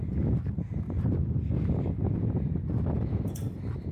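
Wind buffeting the camera's microphone: a loud, uneven low rumble, with a short rustle near the end.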